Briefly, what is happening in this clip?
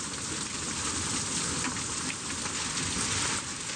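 Torrential thunderstorm downpour with hail: a dense, steady hiss of rain, dotted throughout with sharp ticks of drops and hailstones striking.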